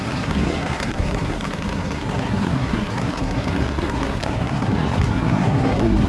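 Steady hiss of heavy rain with the rumble of a jet airliner's engines on its takeoff roll down a wet runway, the rumble growing louder over the last couple of seconds.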